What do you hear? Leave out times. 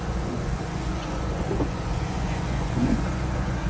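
Fishing boat's inboard engine idling steadily.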